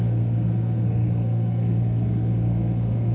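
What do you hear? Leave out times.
Boeing 767-300ER cabin noise from a window seat beside the engine during the climb: the jet engine runs at a steady, loud drone with a strong low hum and a few steady tones over the rushing air.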